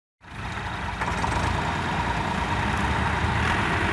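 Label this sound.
tractor engine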